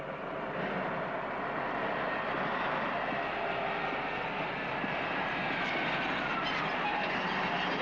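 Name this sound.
vehicle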